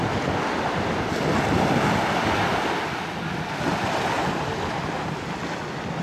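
Small waves washing onto the beach, with wind buffeting the microphone.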